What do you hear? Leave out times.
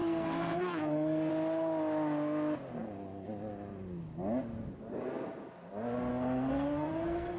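BMW M3 E36 rally cars' straight-six engines revving hard on gravel stages, the pitch climbing and dropping again and again through gear changes and lifts. In places a rushing spray of gravel and tyre noise rises over the engine.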